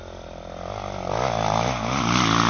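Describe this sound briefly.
Enduro dirt bike engine under load, climbing a steep grassy slope.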